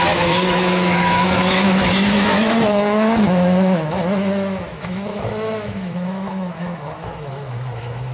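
Rally car engine at high revs as the car passes on a snowy stage, with a brief dip and pick-up in pitch about two and a half seconds in. About three and a half seconds in it gets quieter, and it falls lower as the car pulls away around the bend.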